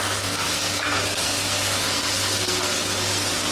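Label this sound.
deep frying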